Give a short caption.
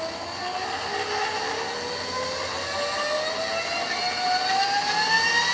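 Milling machine table power feed motor switched on with a click, whining and rising steadily in pitch as its speed knob is turned up.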